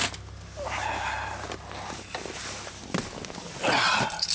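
Pontiac Grand Am's car door being opened in freezing cold: a sharp click of the handle, then scraping as the door, feared frozen shut, comes open. A second click and a louder scrape come about three to four seconds in.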